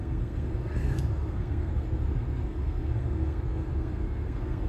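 Steady low machine rumble, under a knife slicing red bell pepper on a plastic cutting board.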